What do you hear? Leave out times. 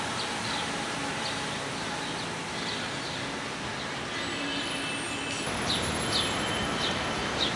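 City traffic noise, a steady roar of passing vehicles, with short high chirps of small birds repeating over it.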